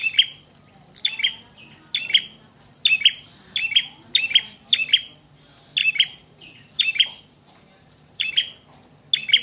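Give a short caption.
Caged prinia (prenjak trotol) calling steadily.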